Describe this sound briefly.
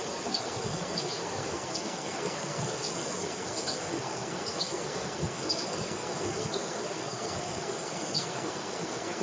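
River rapids rushing over rocks, a steady watery rush, with short high chirps scattered throughout.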